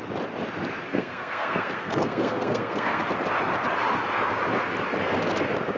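Transavia Boeing 737 jet rolling out on the runway just after touchdown. Its engine noise swells about two seconds in and then holds as a loud, steady roar.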